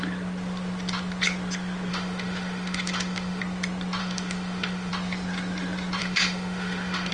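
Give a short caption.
Small screwdriver driving the side-plate screws into a Crosman 357 pellet pistol: scattered small metal clicks and ticks, a few of them sharper, over a steady low hum.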